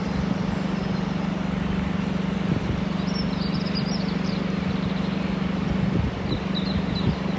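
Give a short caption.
Outdoor ambience of the swollen, fast-flowing River Severn in flood: a steady rush of water and air.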